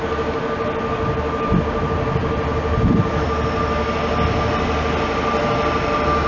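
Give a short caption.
Passenger train sounds at a station platform.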